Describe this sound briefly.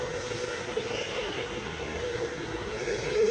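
Electric go-karts driving around an indoor track.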